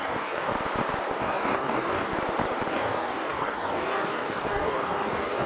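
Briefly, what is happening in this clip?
Volantex Ranger 1600 electric RC plane in flight, heard through its onboard action camera.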